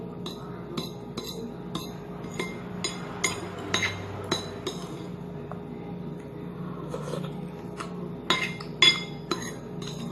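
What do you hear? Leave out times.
Metal spoon clinking and scraping against a ceramic bowl while eating.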